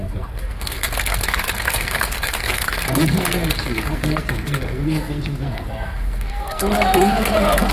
中正區 (Zhongzheng)Taipei City, Taiwan - Sounds of 'No Nuke'
中正區 (Zhongzheng), 台北市 (Taipei City), 中華民國, 15 March 2013